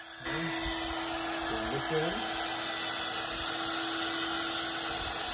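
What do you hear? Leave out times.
Handheld hair dryer blowing a steady rush of air.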